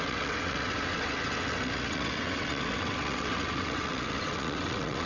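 Motorcycle engine running steadily at low speed, close to idle with no throttle applied.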